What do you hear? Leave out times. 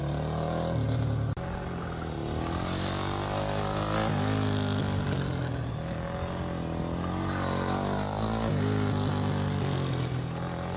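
Race motorcycle engine circling at lean.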